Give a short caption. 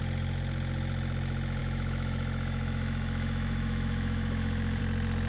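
John Deere compact utility tractor's diesel engine running steadily as the tractor drives, growing slightly louder as it comes closer.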